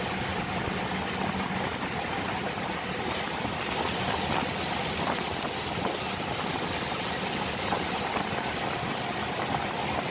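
A boat's engine running steadily under way, a low hum under the rush of water along the hull.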